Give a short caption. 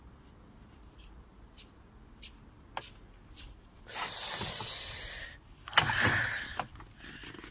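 A plastic plant pot handled with a gloved hand: scattered clicks and several short scraping and rustling bursts.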